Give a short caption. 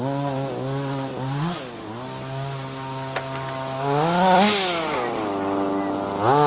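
Small nitro engine of a radio-controlled buggy running throughout, revving up and falling back repeatedly as it is driven, with a steadier run between the revs.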